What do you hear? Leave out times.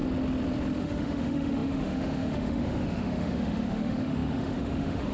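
Racing kart's small engine running hard, heard on board the kart.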